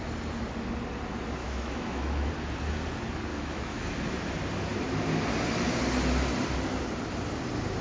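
Steady street traffic noise, a wash of passing cars with a low rumble that rises and falls, swelling a little about five seconds in.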